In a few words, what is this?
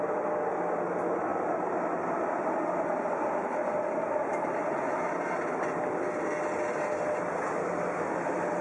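electric locomotive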